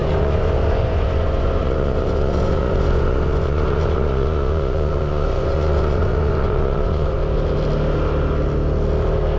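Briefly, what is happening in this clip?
A motor vehicle's engine running steadily, its pitch shifting slightly up and down now and then.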